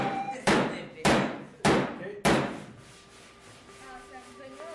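A hammer striking a steel hand tool held against a stripped car door's sheet metal: four hard blows about half a second apart, each ringing briefly, in the first three seconds.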